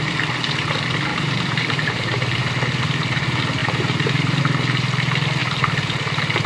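Water splashing and trickling with many small splashes as a netful of stinging catfish (shing) fingerlings wriggles at the surface, over a steady low machine hum.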